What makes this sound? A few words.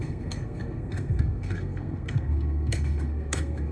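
knife sharpener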